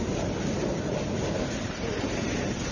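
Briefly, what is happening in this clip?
Freight train of loaded container wagons rolling past close by.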